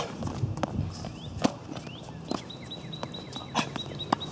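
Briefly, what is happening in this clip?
Tennis rally on a hard court: racquets striking the ball back and forth, with repeated sharp pops and players' footsteps.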